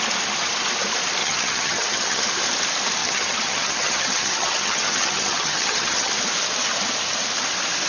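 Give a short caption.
Fast mountain stream rushing and splashing over rocks as white water, a steady, loud rush.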